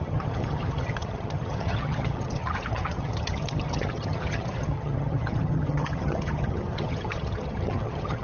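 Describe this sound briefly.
Creek water running and trickling.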